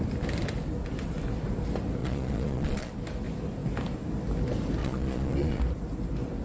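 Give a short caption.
Background noise of a crowded hall: a steady low rumble with a faint hum and scattered light clicks and knocks.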